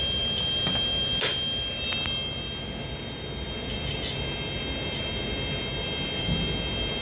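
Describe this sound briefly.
Steady high-pitched electrical buzz from a circuit of three 12 V automotive relays that switch one another, with a few short clicks scattered through it.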